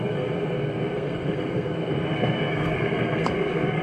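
Steady, even hiss of an Icom IC-7300 transceiver's receiver on 28 MHz lower sideband, with no signal coming through.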